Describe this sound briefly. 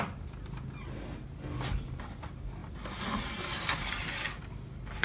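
Handling sounds of a Lego model: a few sharp plastic clicks and taps.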